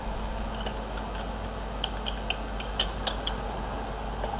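Computer keyboard keys clicking lightly in a short, irregular run of keystrokes, over a faint low hum.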